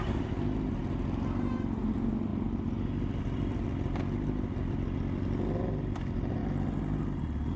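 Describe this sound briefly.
Honda CBR1000RR Fireblade's inline-four engine heard from the rider's seat.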